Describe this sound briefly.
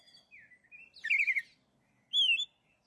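Black-breasted oriental magpie-robin (kacer dada hitam) singing.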